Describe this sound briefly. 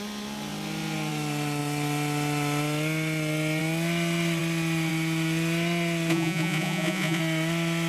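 Chainsaw in a Norwood PortaMill chainsaw mill ripping lengthwise through a log, held at steady high revs under load.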